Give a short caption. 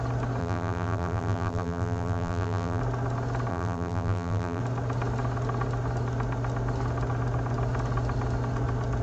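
Magpie electric spinning wheel running steadily, its motor and spinning flyer and bobbin making a steady low hum as yarn winds on.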